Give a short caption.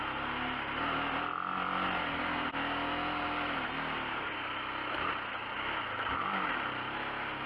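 Adventure motorcycle engine running on a dirt track, its pitch rising and falling with the throttle, with several short, louder surges. Gravel and loose parts clatter beneath it.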